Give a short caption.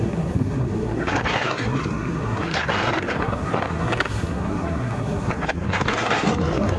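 Wind buffeting the microphone over a steady rumble of vehicle and road noise.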